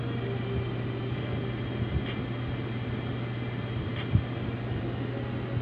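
Steady low electrical hum with hiss. Faint ticks come about every two seconds, and there is a short soft thump about halfway through.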